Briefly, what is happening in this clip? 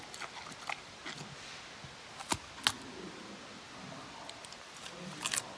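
Giant panda biting and chewing a chunk of pumpkin: soft wet chewing with a few sharp crunches, over a steady hiss.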